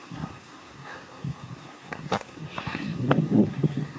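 Footsteps on a paved road and the knocks and rubbing of a handheld phone being carried while walking, with a rougher handling rumble in the last second.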